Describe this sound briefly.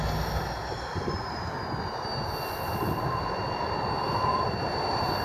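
Irish Rail 071 class locomotive's EMD diesel engine running as it moves slowly over curved yard trackwork.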